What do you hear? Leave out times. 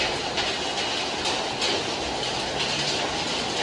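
Heavy rain pouring steadily onto a city street, with traffic running over the wet road below.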